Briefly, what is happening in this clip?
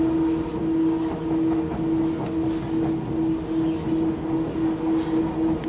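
Two Singapore MRT trains, a C151C and a C151A, running at speed, heard from inside the cars with their audio mixed together.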